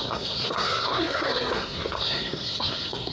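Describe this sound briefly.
Horses' hooves clip-clopping irregularly on a hard yard as horses are led out and moved about.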